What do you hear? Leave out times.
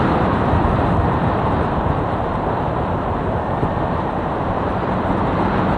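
Wind rushing over the microphone and a small motorcycle's engine running steadily while riding.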